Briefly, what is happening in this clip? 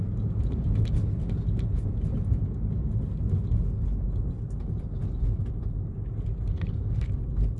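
Steady low rumble of a vehicle's engine and tyres while it is being driven.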